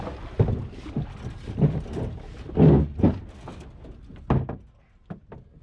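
Floodwater splashing and sloshing in irregular surges as wooden poles are pulled through it, with a couple of sharp knocks late on.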